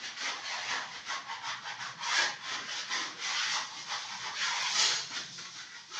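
Sandpaper rubbed by hand over a wall surface, in quick back-and-forth strokes, about four a second.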